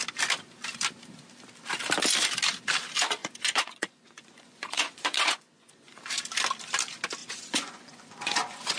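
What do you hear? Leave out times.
Broken roofing-sheet fragments and rubble clattering and clinking as they are picked up by hand and thrown into a wheelbarrow, in irregular bursts of sharp knocks with short pauses between.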